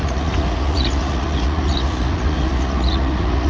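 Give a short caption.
Steady low rumble of a distant locomotive moving slowly along the yard tracks.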